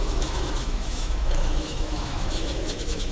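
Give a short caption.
Paintbrush bristles scrubbing and dabbing paint onto paper in short, irregular scratchy strokes.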